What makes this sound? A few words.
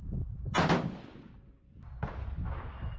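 rifle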